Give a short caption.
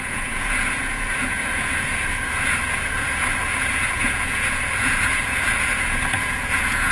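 Motorcycle engine running steadily under wind rushing over the camera microphone as the bike rides along, slowly getting louder.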